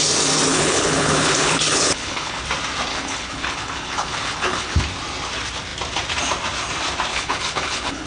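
Handheld shower head spraying water while rinsing a small dog in a bathtub, shut off abruptly about two seconds in. After that, quiet wet rubbing as hands lather shampoo into the fur.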